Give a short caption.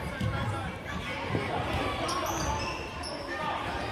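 Basketball dribbled on a hardwood gym floor during play, with spectators talking close to the microphone, echoing in a large gymnasium.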